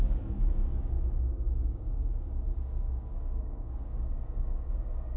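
A low, steady rumble under the misty egg reveal, with a brief metallic knock and ringing right at the start as the container lid comes off.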